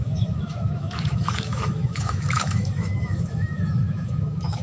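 Water sloshing and splashing in a short flurry of strokes a little over a second in, over a steady low rumble.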